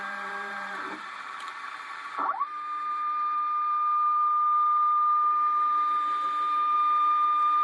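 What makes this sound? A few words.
stepper motor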